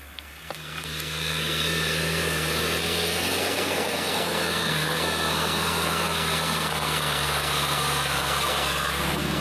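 Mercedes G-class 3-litre diesel engine running steadily at low revs as the vehicle drives slowly close by. The engine drone swells in about half a second in, then holds level.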